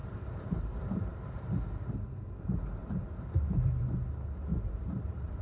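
Hurricane wind and rain squalls, with a heavy low rumble of wind buffeting the microphone that surges irregularly in gusts.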